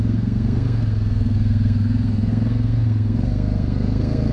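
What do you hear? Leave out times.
ATV engine running steadily under load as the quad crawls over rocks.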